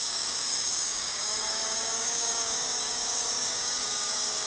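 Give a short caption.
Small Hubsan H502E quadcopter's motors and propellers whining steadily at a high pitch, in flight while carrying a heavy RunCam HD camera. The whine starts abruptly.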